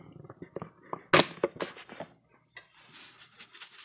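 A few clicks and knocks of a spice jar being handled, the loudest about a third of the way in, then a soft rhythmic patter as dried cilantro is shaken from the jar into the soup pot.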